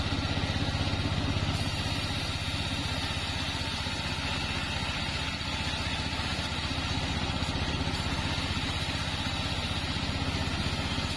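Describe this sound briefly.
Engine-driven bandsaw mill running steadily, its blade sawing through sengon wood.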